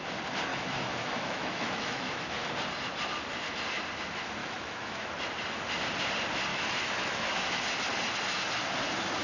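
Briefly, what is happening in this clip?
City tram running on street rails and passing close by, wheels rumbling and clacking over the track.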